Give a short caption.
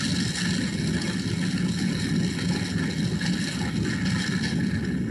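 Forklift engines running steadily, a low rumble.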